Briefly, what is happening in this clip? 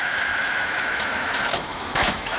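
Cordless framing nail gun driving nails into timber joists and struts.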